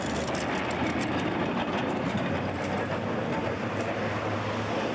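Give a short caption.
Vintage electric tram rolling away on its rails, with a steady rumble of wheels and running gear.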